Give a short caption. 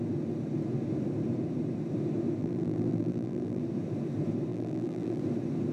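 Steady cabin noise of a Boeing 777-200 in its climb: its jet engines and the airflow past the fuselage, heard from inside the cabin as an even, deep drone that does not change.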